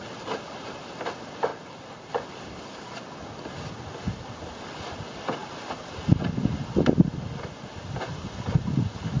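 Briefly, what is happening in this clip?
Intermittent light clicks, taps and scrapes as epoxy resin is brushed from a metal paint tray onto a plywood panel.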